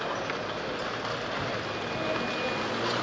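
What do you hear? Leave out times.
Steady outdoor city street noise, an even wash of traffic.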